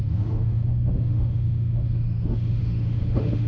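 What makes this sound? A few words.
race car engine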